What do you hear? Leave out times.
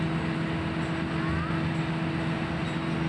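Hino AK8 bus engine running steadily at cruising speed, heard from inside the cab, with a constant drone and tyre and road noise underneath.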